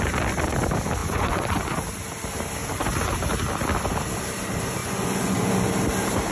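Boat running under way: a steady engine hum and rushing water from the wake, with wind buffeting the microphone.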